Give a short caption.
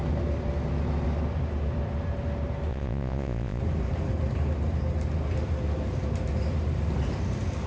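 Scania N230UD double-decker bus heard from inside while under way: its Scania DC09 five-cylinder diesel gives a steady low drone, with a faint whine above it that drifts slowly in pitch.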